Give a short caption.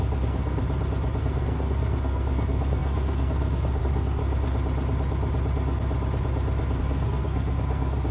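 Machinery running steadily: a constant low engine-like hum that holds the same pitch and level throughout.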